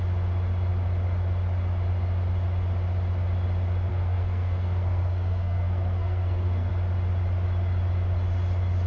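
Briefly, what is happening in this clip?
Standing diesel locomotive of a VIA Rail passenger train, its engine running at a steady, unchanging low drone.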